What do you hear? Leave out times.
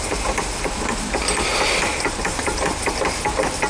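Bing model steam engine starting after its flywheel is turned by hand.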